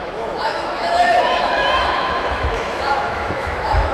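Indistinct voices talking across a large, echoing sports hall, with several dull low thumps in the second half and one near the end.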